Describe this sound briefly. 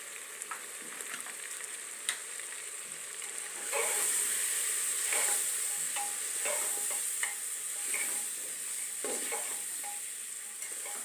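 Mutton and masala sizzling in hot oil in an open aluminium pressure cooker, with a steel spoon scraping and stirring against the pot in repeated strokes.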